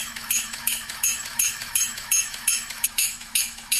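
Toy cymbal monkey switched on: its mechanism starts with a steady whir and its cymbals clash together in an even rhythm, about three times a second. It clashes without any screech.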